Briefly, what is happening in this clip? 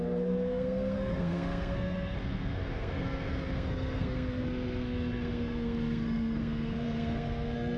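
BMW S1000XR's inline-four engine running while ridden, its pitch climbing and falling with the throttle through the bends. The pitch drops suddenly a few times as gears change.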